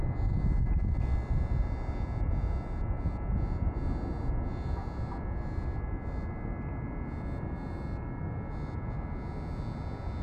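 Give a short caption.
Distant airplane flying overhead.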